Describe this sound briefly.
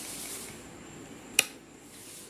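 Footsteps, shuffling and clicks of someone walking while carrying a steel plate.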